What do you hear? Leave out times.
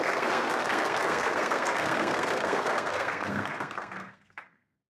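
Audience applauding in a hall.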